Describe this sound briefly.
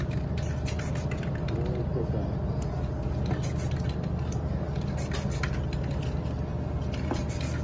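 Aerosol spray-paint can giving short bursts of hiss, with light clicks, over a steady low hum.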